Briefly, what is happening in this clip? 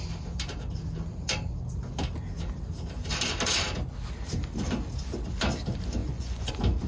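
Hands working metal mounting hardware behind a perforated steel MOLLE panel: irregular small clicks, scrapes and knocks.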